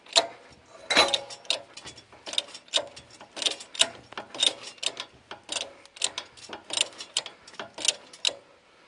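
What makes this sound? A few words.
hydraulic jack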